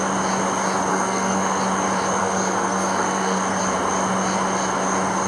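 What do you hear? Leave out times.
Night insects chirping steadily.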